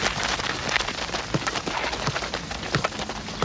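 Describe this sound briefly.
Many feet trotting and scuffing on a gritty dirt pitch as several players dribble footballs, a dense, irregular patter of crunching steps and light ball taps.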